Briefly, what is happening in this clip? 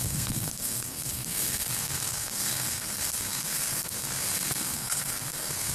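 Sausages sizzling in butter in a long-handled frying pan over a campfire: a steady high hiss of frying, with scattered sharp clicks as the sausages are turned with a knife.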